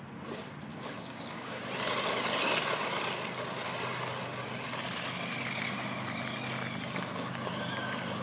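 Radio-controlled buggy driven fast over loose gravel, its spinning tyres spraying grit. The noise swells about one and a half seconds in and then holds steady.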